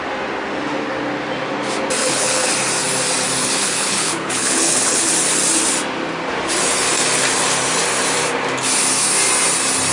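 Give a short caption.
Aerosol spray paint hissing in repeated bursts as green paint is sprayed onto an aluminium mess tin.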